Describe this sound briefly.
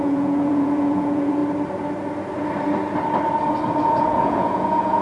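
Greater Anglia electric passenger train running at speed, heard from on board: a steady rumble of wheels on the rails with the whine of the traction motors.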